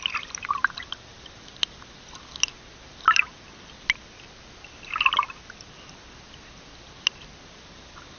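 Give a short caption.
Underwater sound picked up by a snorkeler's camera: scattered sharp clicks and crackles.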